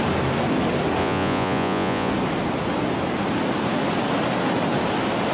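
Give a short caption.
Steady rain falling, an even hiss with no distinct events.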